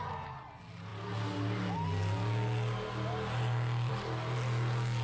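Monster truck engine running hard at high revs. The note dips briefly just before a second in, then builds back up and holds steady.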